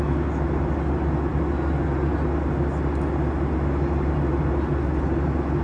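Jet airliner cabin noise in flight: a steady drone of engines and rushing air, with a strong low hum beneath it.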